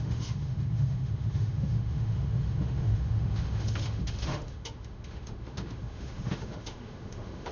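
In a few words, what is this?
vehicle engine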